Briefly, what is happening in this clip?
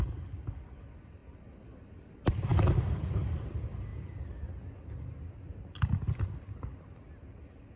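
Aerial fireworks shells bursting.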